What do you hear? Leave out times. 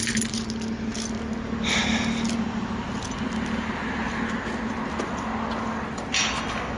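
A vehicle's engine idling with a steady low hum.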